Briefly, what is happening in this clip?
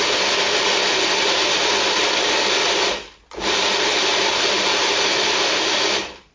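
Food processor motor running, chopping rolled oats, walnuts and shredded coconut into small pieces.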